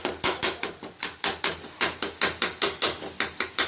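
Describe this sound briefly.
Metal spatula striking and stirring minced beef and vegetables in a frying pan, the rhythmic taka-tak chopping the dish is named for.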